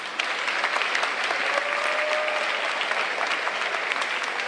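Crowd applauding in a school gymnasium. The clapping starts suddenly and holds steady.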